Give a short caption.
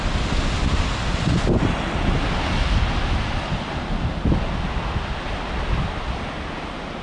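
Sea surf washing and breaking over shoreline rocks, a steady rushing wash.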